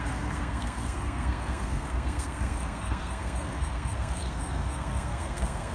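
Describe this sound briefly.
Backyard outdoor ambience: a steady low rumble and hiss.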